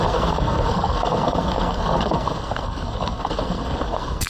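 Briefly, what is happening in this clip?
Boots crunching and a plastic sled scraping over snow-crusted lake ice.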